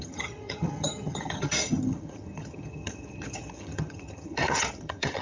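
Metal cutlery clinking and scraping against ceramic bowls and plates during a meal, in irregular taps, with a louder cluster of clatter near the end.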